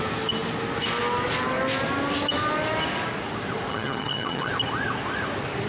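Emergency vehicle siren: a slow rising wail, then a few quick up-and-down yelp cycles about two-thirds of the way in, over a steady background rush. Short, high chirps cut in every second or so and are the loudest sounds.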